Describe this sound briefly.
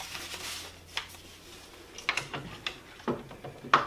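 Scattered clicks, knocks and rustles of a paper pianola roll being handled and fitted into the player piano's spool box.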